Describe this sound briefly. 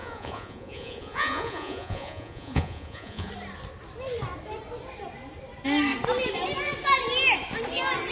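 Young children playing and calling out, their high voices overlapping with some adult talk.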